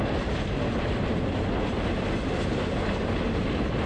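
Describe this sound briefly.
Freight train rolling along, heard from a rider on board: a steady rumble of wheels and cars on the track.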